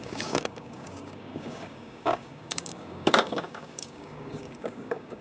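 Metal trading-card tins being handled and moved on a table: a string of sharp clicks, knocks and scrapes of tin against tin, the loudest about three seconds in.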